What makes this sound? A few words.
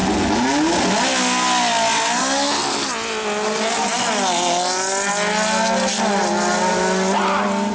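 car engine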